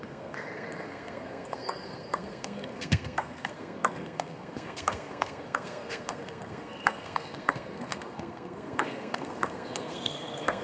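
Table tennis ball clicking off rubber paddles and the table in a rally: a quick, irregular run of sharp clicks that begins about one and a half seconds in and keeps going almost to the end.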